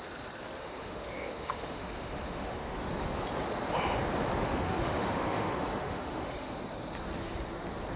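Wind rushing over the microphone of a descending paraglider, with a steady high-pitched drone underneath, like insects in the fields below.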